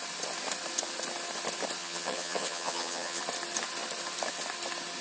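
Spanner working the tappet cover bolts on a Tata Cummins diesel engine: a run of light metallic clicks, several a second and somewhat uneven.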